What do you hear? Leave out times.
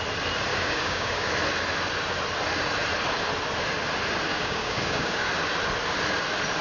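A CRH1 electric multiple unit rolling past with a steady rush of wheel and air noise.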